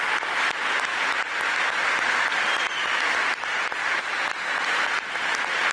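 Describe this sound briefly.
Large audience applauding steadily in a big hall.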